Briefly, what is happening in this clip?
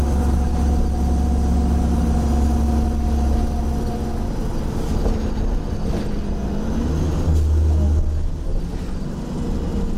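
Cummins ISL inline-six diesel engine of a 2006 Orion VII transit bus, running with a deep steady drone.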